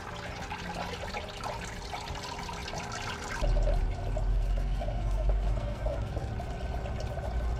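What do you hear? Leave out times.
Water circulating and churning in the bowl of a GoldenShark 12V blue-bowl gold concentrator, run by a battery-powered pump set low.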